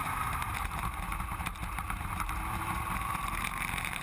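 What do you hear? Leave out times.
Racing kart engine running hard, heard from on board, its pitch repeatedly rising as it accelerates and falling as it slows for corners.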